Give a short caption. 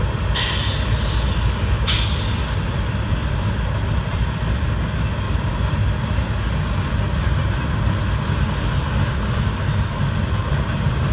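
CSX freight train rolling past.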